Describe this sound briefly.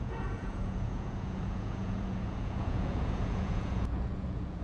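City street traffic: motor vehicles driving past with a continuous low hum and road noise.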